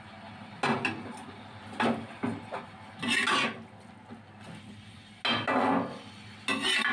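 Steel spatula scraping and knocking against a metal kadhai as chopped green onions are stirred: a series of sharp clanks and scrapes, with a longer drawn-out scrape about three and a half seconds in.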